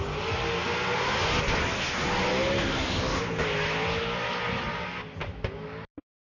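Race car engine at high revs with tires squealing in a wavering tone, as in a drag-racing burnout. The sound cuts off abruptly about five and a half seconds in.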